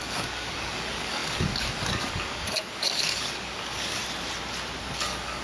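Wooden 2x3 block working wet concrete, patting and scraping it, heard as a few soft, scattered taps over a steady background hiss.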